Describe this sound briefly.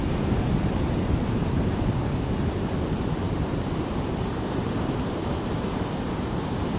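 Steady rush of ocean surf: waves from a large hurricane swell breaking and whitewater washing up the beach.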